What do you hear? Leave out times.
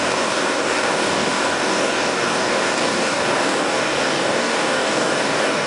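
High-pressure air compressor running loudly and steadily as it charges the station's steel storage tanks.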